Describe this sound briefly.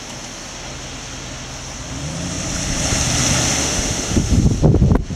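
Dodge pickup's engine running as the truck reverses through mud.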